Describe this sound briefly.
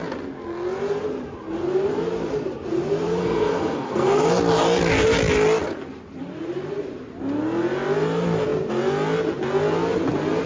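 Pontiac G8 revving hard while spinning its tyres.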